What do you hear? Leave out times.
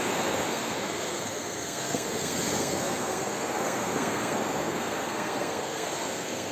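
Sea surf breaking and washing up a sandy beach.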